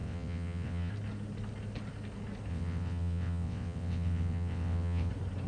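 Model railway Lowmac wagons and a brake van rolling slowly along the track, their wheels giving small irregular clicks over the rail joints, over a steady low hum.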